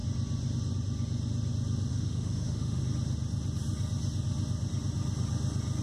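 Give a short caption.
Diesel freight locomotives rumbling as they approach a grade crossing, a steady deep engine drone that grows a little louder as the train nears.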